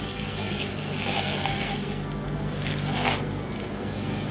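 Handheld battery-powered milk frother running in a stainless tumbler of coffee, its small motor humming steadily while the whisk swirls the liquid, briefly louder about three seconds in. Its batteries are weak, which the owner says need replacing.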